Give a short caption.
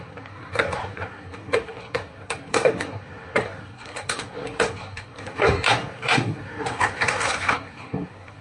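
Irregular clicks, taps and scratches of a metal hand tool working around the edge of a plastic stencil's circle opening, cutting a round hole in LED TV backlight reflector paper.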